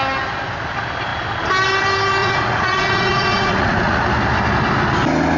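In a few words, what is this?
truck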